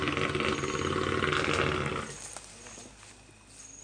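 Wild Asian elephant roaring loudly, a rough, noisy call that stops a little over two seconds in.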